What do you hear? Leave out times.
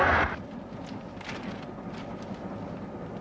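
Passenger train running with a steady low rumble and some wheel clatter.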